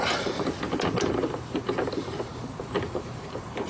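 Scattered light metallic clicks, taps and scraping as a bolt is threaded by hand into a sway bar mounting bracket, with a couple of sharper knocks about a second in.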